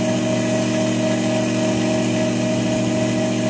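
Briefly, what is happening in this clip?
A steady electrical hum, unchanging in pitch and level, with no sound of stitching.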